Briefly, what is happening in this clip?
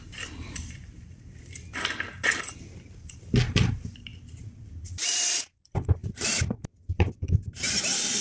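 Metal bolts, washers and nuts clicking and clinking, and wooden parts knocking, as hardware is fitted by hand through a wooden plate and pulleys; irregular separate clicks throughout.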